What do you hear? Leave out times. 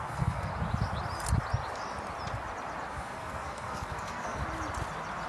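Hooves of a horse walking on grass, irregular soft low thuds.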